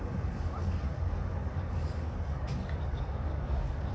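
Outdoor ambience: a steady low rumble, with faint distant voices and a few small chirps.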